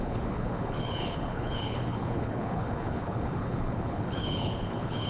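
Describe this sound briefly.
A bird calling.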